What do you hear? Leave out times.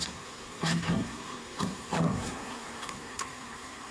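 Handling knocks and clunks as a shaker table's feed case is fitted against the deck edge by hand.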